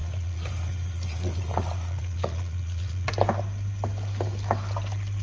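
Wooden spatula stirring thick, wet chickpeas, mashed potato and gravy in a non-stick pot: irregular soft squelches and scrapes against the pan, over a steady low hum.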